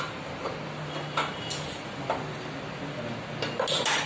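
Scattered sharp clicks and light metallic clinks at a small single-burner steel gas stove as it is readied to heat a shoe, with a quick cluster of louder clicks near the end, over a faint low steady hum.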